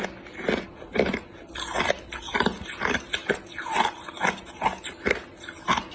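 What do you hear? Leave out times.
Hard clear ice cubes being bitten and crunched between the teeth: a rapid, continuous run of sharp cracks and crunches.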